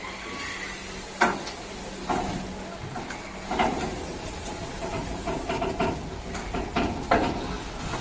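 Garen electric sliding-gate motor faintly humming as it drives the steel gate along its gear rack, with a few light clicks and knocks from the rack and gate.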